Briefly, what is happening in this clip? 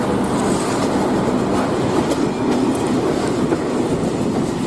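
Steady rumble of an SNCF BB 22200 electric locomotive and its train of Corail passenger coaches passing close by on the track, wheels running on the rails.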